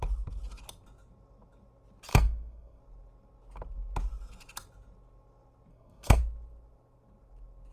Sound effects > Objects / House appliances
OBJOffc-Blue Snowball Microphone, CU Stapler, Top, Open, Close Nicholas Judy TDC
A stapler top opening and closing.
Blue-brand, Blue-Snowball, close, foley, open, stapler, top